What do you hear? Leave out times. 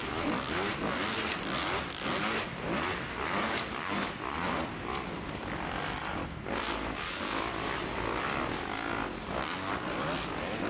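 2016 Kawasaki KX250F's four-stroke single-cylinder engine revving up and down hard as it races a dirt arenacross track, with other motocross bikes running close by. Frequent knocks and wind rush on the helmet camera's microphone cut through the engine note.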